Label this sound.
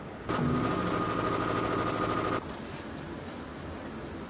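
machine, brush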